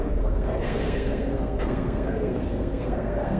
recorded june 16, 2008. - project: "hasenbrot - a private sound diary"
Zurich, Switzerland